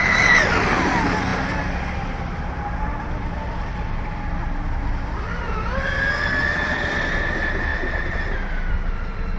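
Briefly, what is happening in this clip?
Twin brushless electric motors of a 34-inch Saga RC catamaran running at full speed with a high-pitched whine. The whine rises.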